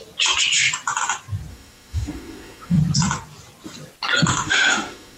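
Computer keyboard and mouse clicking in several short bursts, heard faintly over a video-call microphone that cuts to silence between bursts.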